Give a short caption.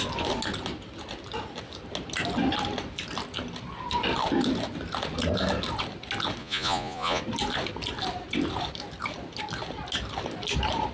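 Close-up chewing and wet lip smacking of a person eating rice and fish curry by hand, with many short irregular wet clicks.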